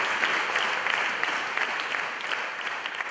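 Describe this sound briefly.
Large audience applauding steadily.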